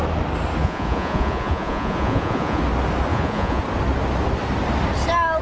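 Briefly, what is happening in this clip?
Steady outdoor city background noise with a heavy low rumble, like traffic or wind on the microphone.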